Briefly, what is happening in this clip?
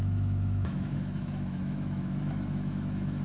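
Sany SY16C mini excavator's diesel engine running with a steady low drone.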